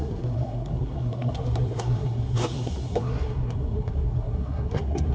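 Land Rover LR4 driving, heard from inside the cabin: a low, steady engine and road hum, with a few faint clicks.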